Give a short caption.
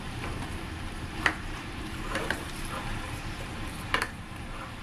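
Cubed eggplant sizzling in oil in a stainless steel wok, a steady hiss.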